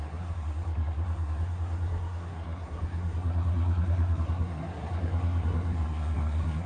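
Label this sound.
locomotive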